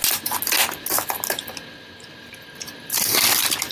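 Close-up handling noise: a string of sharp clicks and knocks, then a quiet second, then a short burst of rustling about three seconds in.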